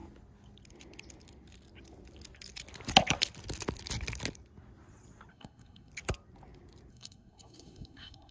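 Close handling noise at the phone's microphone: fabric and fingers rubbing and bumping against it while a small fish is held, giving scattered crackles and scrapes, loudest in a cluster about three to four and a half seconds in, with one sharp click a little after six seconds.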